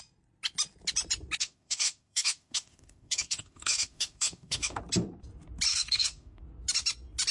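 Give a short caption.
Green-cheeked conures calling in short, high-pitched squeaky chirps and squawks, many in quick runs with brief pauses between them.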